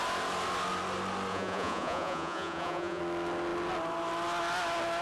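Sports-prototype and GT race car engines at high revs as cars pass. Their notes drop and break about one and a half seconds in as the cars come off the throttle for the corner, then climb again as they accelerate away.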